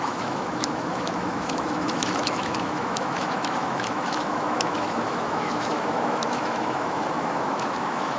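Gentle lake water lapping against a rocky shore, a faint steady wash with scattered small clicks and a few louder ticks near the end.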